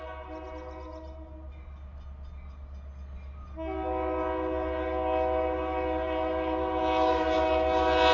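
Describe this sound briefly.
Diesel locomotive's multi-chime air horn sounding over a steady engine rumble.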